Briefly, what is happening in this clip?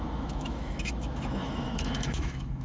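Paper wrapper being stripped off a drinking straw: light rustling with a few sharp clicks and snaps.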